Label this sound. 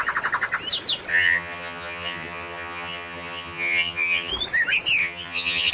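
bird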